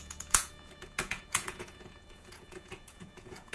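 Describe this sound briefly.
Light irregular clicks and scrapes of a thin metal tool prying at the snap latches on the plastic case of a quartz clock movement.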